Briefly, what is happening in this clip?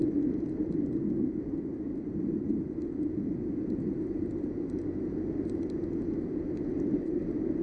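Muffled, steady rumble of wind and road noise picked up by a handlebar camera on a Yamaha NMAX scooter riding on a wet road.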